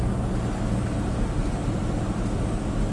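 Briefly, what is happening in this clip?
Steady engine and road noise inside a moving vehicle's cabin, on a wet road.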